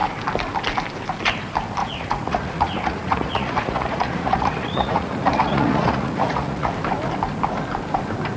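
Irregular clopping footfalls on hard paving: many sharp knocks a few per second, with no break.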